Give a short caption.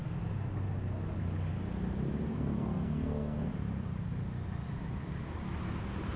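Engines of passing street traffic running close by: motorcycles, a motorcycle tricycle, a delivery truck and a jeepney.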